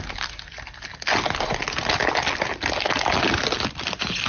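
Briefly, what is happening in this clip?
A 1989-90 NBA Hoops trading card pack's wrapper crinkling as it is torn open.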